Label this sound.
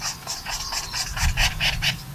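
paper rubbing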